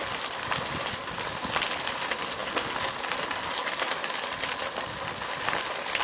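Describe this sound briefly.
Bicycle tyres crunching steadily over a loose gravel trail, a constant crackling rattle.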